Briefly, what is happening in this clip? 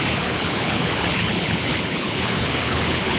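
Strong storm wind blowing hard and steadily, a continuous loud rushing noise with a fluttering low rumble from the wind buffeting the microphone.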